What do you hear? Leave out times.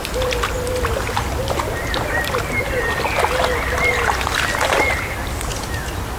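Riverside ambience: a steady hiss of flowing water with birds singing.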